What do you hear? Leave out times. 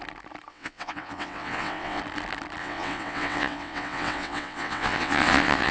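Heavy waterfall spray pelting the camera as it passes through the falling curtain of water.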